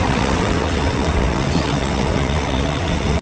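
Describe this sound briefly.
Wind buffeting the phone's microphone as a rough, low rumble.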